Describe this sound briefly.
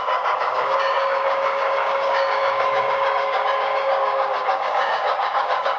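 HO scale model steam locomotive's DCC sound decoder running a train, with rapid steady chuffing.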